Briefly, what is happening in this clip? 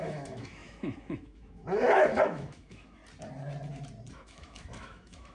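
Dogs growling in play during a tug of war over a stuffed toy.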